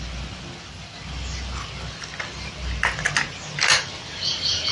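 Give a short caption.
Clear plastic toy capsule being twisted and snapped open: a quick cluster of loud plastic clicks.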